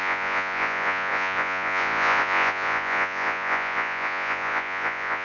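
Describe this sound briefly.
Theatre audience applauding.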